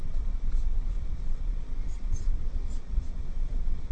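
A few faint, short clicks from computer controls over a steady low room hum, bunched about two to three seconds in.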